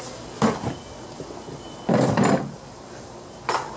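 Plastic rolling toolbox being opened and tools handled: a single knock, then a heavier clatter about two seconds in, then light clinks of metal tools near the end.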